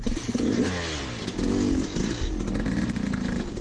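Yamaha YZ250 two-stroke dirt bike engine revving hard as the bike pulls away, the pitch climbing and dropping several times as the rider opens and closes the throttle.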